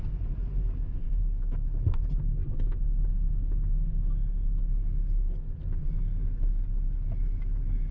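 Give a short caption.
Off-road 4x4 truck driving slowly over a rough trail: a steady low engine and drivetrain rumble, with scattered sharp knocks and clunks.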